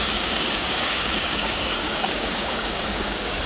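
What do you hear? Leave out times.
Small garden stream trickling and splashing over rocks, a steady rushing sound.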